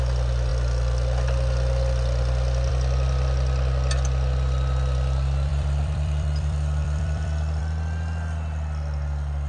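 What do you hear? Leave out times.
Farmall 756 tractor's six-cylinder engine running steadily under load while it pushes snow with a rear blade. Its pitch sags slightly and recovers.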